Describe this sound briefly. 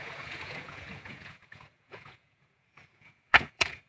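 A run of sharp knocks, about eight at irregular intervals.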